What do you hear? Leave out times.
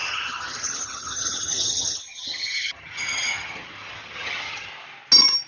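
Electric angle grinder grinding steel on a truck V-bar bearing cap.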